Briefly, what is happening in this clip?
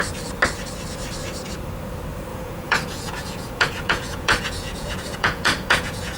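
Chalk writing on a blackboard: a string of irregular sharp taps and short scratches as words are written.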